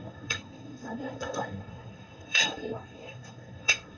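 Metal spoon clinking and scraping against a ceramic bowl while eating: one sharp ringing clink about halfway through, with a few fainter clicks around it.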